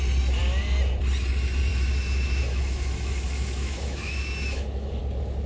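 Electric motors of a radio-controlled model excavator whirring as it digs, with short whines that rise and fall in pitch as the arm moves.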